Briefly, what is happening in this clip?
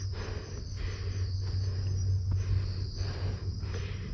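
Crickets or other night insects trilling steadily at a high pitch.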